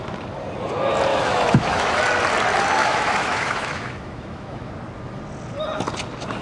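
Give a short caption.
Tennis ball being struck by rackets and bouncing on a hard court during rallies, a steady run of sharp knocks.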